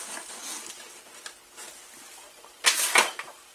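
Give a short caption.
Light rustling and soft taps from a sweatshirt sleeve and hands moving over a stone countertop.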